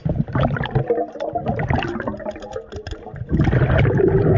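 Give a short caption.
Scuba diver breathing through a regulator underwater.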